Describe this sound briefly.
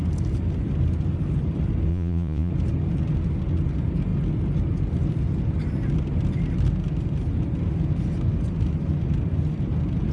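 Airbus A319 jet engines at takeoff thrust, heard from inside the cabin over the wing: a loud, steady low rumble through the takeoff roll and liftoff.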